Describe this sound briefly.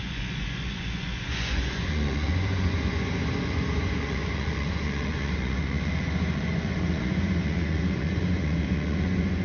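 Diesel train engines running.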